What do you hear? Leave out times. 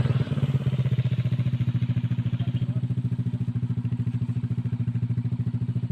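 A Yamaha Aerox 155's single-cylinder engine runs through an aftermarket F2Racing stainless-steel full-system exhaust with a deep bass note.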